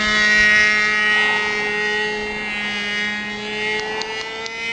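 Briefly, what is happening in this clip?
Engine of an RC model airplane flying overhead.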